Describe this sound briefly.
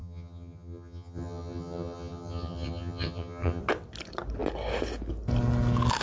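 A person eating: biting and chewing with scattered sharp crunches.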